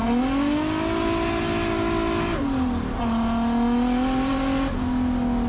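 Nissan 240SX drift car's turbocharged engine heard from inside the stripped, roll-caged cabin, pulling under acceleration: the revs climb, drop sharply at a gear change about two seconds in, then pull up again, with a smaller dip near the end.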